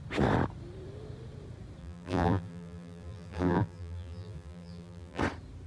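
A dog with its head pushed into a burrow blowing out hard through its nose, four loud huffs about every one to two seconds as it sniffs at the hole. Faint high chirps sound in the background near the end.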